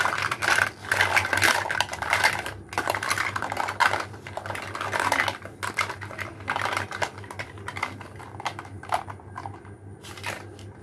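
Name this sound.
plastic toys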